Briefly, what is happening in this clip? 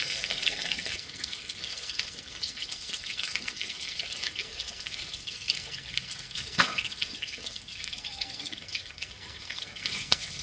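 Stone roller knocking and grinding on a flat stone grinding slab (sil-batta), crushing green chillies, garlic and ginger.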